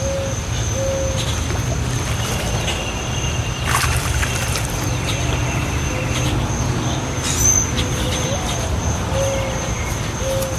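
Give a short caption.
Steady insect trilling on one high note, over a low steady hum, with short low calls repeating in little groups of three or four and a few soft knocks.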